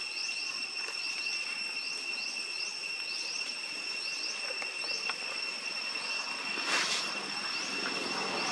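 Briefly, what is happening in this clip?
Forest insects calling.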